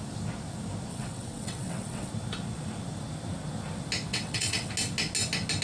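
Long cooking chopsticks clicking together in a quick run of about ten sharp clacks, two-thirds of the way in, over a steady low hum.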